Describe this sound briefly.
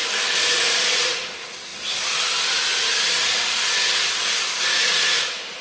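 MST radio-controlled drift car running on a tiled floor: its electric motor whines while the hard drift tyres hiss as it slides. The sound comes in surges and drops out briefly several times.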